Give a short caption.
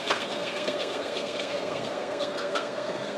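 A metal spatula stirs and scrapes noodles in a steel wok over a charcoal fire, with the noodles sizzling.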